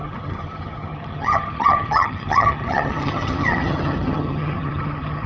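A greyhound yelping: five short, high yelps, each falling in pitch, in quick succession about one and a half seconds in, then one more. A low rumble follows.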